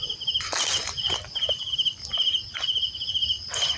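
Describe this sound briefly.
Night insects chirping.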